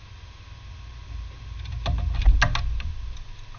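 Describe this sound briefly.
A hand tool clinking against metal parts under the hood.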